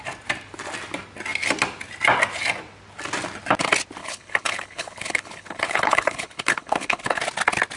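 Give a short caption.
Metal putty knife scraping and scooping caked dirt and grime off the sheet metal of a stripped car engine bay, in many short, irregular strokes.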